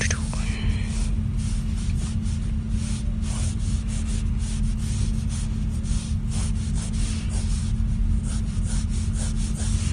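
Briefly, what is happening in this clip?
Pencil scratching across sketchbook paper in many short, quick strokes as lines are drawn, over a steady low hum.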